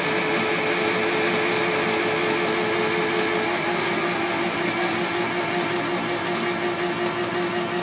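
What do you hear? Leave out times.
Small motor of a toy Miele washing machine running its drum with a steady hum.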